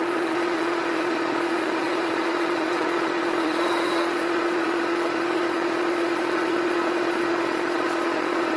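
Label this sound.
milling machine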